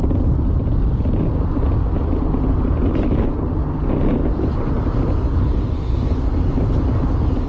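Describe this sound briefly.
Steady wind rush buffeting a GoPro action camera's microphone while riding a road bike at speed, with a few faint short knocks in the mix.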